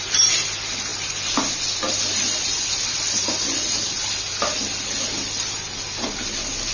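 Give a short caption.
Mutton pieces and fried onions sizzling in oil in a pressure cooker.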